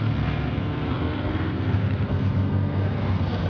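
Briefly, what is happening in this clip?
Several mini stock race cars' engines running on a dirt oval, pitch rising and falling as they rev and pass.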